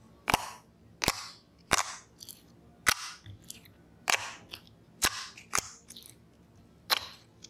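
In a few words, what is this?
slime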